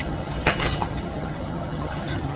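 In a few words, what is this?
rooster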